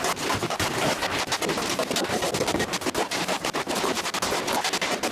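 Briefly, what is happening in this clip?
Steel shovel scraping and scooping wet blasting grit off a bare steel floor, in quick, irregular scrapes and knocks.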